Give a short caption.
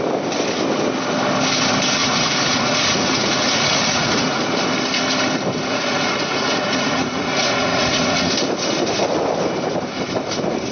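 Renault 155.54 Turbo tractor's diesel engine running steadily under load, driving a flail hedge-cutter that is cutting through a hedge: a continuous drone mixed with the thrash of the flails.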